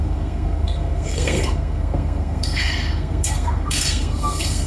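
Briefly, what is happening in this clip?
Eating sounds: chewing and slurping soup, with a porcelain spoon and chopsticks clinking against the bowls, over a steady low hum.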